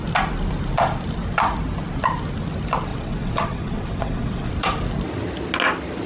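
Fingers poking soft homemade unicorn slime, each poke giving a short, sharp click, about nine in an even rhythm of somewhat under two a second. Near the end one louder pop as the slime is pulled and stretched.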